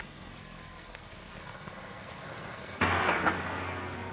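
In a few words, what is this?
car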